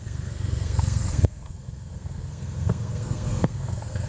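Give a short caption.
Wind buffeting the microphone.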